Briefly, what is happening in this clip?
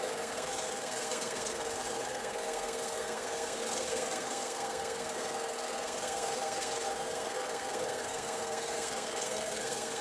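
Film projector running.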